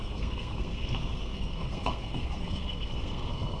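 Oracle cards being shuffled by hand: a few soft card clicks over a steady background hiss.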